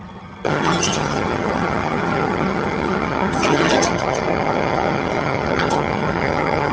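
Claas Variant 480 RC round baler running behind its tractor, a dense steady mechanical clatter with several sharp knocks. It starts abruptly about half a second in, after a short quieter steady engine hum.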